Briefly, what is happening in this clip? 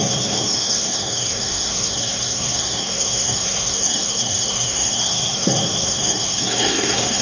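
Insect chorus.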